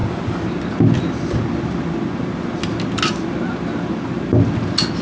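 A plastic blender jar being handled and knocked: a few sharp knocks and clicks, the loudest about a second in and twice near the end, over a steady low hum.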